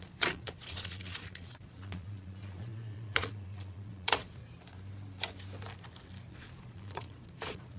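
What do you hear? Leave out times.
Foam-bead slime being squeezed and pressed by hand in a plastic tub, giving irregular sharp crackling pops and snaps, a few of them louder than the rest.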